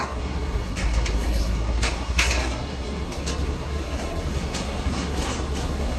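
JCB 16C-1 mini excavator's diesel engine running steadily at idle, with scattered light metallic clinks.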